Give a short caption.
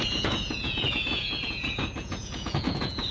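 Fireworks going off inside a bus cabin.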